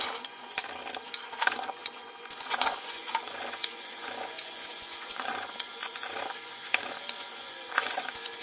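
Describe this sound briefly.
Small clicks, taps and rustles of hand tools and phone parts being handled on a repair bench.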